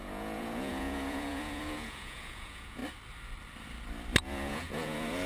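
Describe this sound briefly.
KTM 300 two-stroke enduro motorcycle engine revving in three bursts, its pitch rising with each one as the rider accelerates along a dirt trail. A few sharp knocks cut through.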